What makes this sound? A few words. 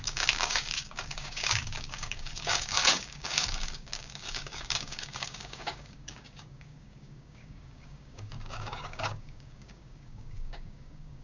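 foil wrapper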